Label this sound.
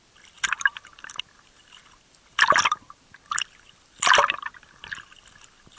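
water splashing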